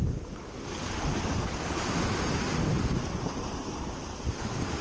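Small waves breaking and washing up a sandy beach, with wind buffeting the microphone. The hiss of the wash swells about a second in and stays up.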